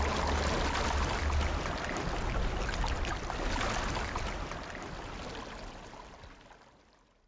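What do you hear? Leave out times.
Flowing-water ambience.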